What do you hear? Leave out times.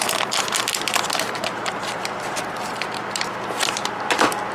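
Plastic blind-toy packaging being peeled, torn and crinkled by hand: irregular crinkles and rips with scattered sharp clicks of hard plastic parts.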